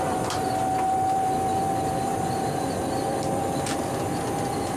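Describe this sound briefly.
Cab interior of an Alstom Coradia Meridian ETR425 electric multiple unit under way: steady running noise with a whine that rises slowly in pitch, and a few sharp clicks.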